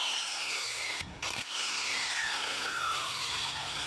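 Cordless power driver spinning out a motorcycle's front brake caliper mounting bolts: two whirring runs, each with a whine that falls steadily in pitch, and a sharp knock between them about one and a half seconds in.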